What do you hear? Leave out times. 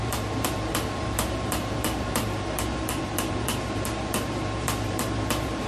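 Reflex hammer tapping a metal chiropractic adjusting instrument held on the sacrum.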